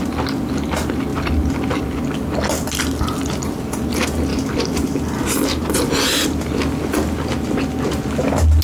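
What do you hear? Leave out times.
Tongs and chopsticks clicking and tapping against a grill plate and metal trays as raw marinated duck ribs are laid on the grill and eaten.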